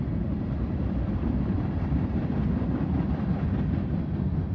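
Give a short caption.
Manifest freight train's cars rolling past.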